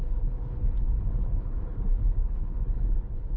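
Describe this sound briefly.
Cabin noise of a Tesla Model S Plaid, an electric car, driving at about 35–40 mph on a wet road in rain: a steady low rumble of tyres on wet pavement, with a faint steady hum.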